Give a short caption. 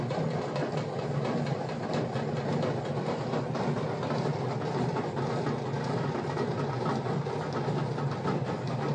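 Loud, steady street-procession din: a dense wash of rapid clattering over a low hum, with no clear voice or tune.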